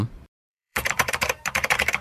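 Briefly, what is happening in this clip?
Rapid typing on a computer keyboard.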